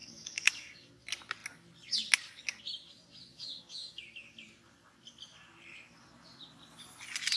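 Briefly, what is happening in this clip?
Kitten crunching dry cat kibble: short, sharp crunches coming in irregular clusters. Birds chirp on and off throughout.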